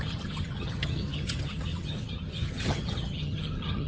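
Water sloshing and splashing as a large grass carp is lowered back into shallow water by hand, over a steady low rumble. Small birds chirp repeatedly in the background from about halfway through.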